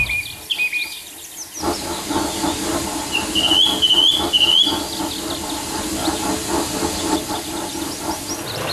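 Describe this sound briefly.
Birds chirping over a steam locomotive running on the track: a regular clicking, chuffing rhythm.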